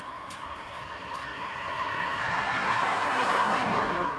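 A vehicle passing by: a rushing noise that builds for about three seconds, then fades near the end.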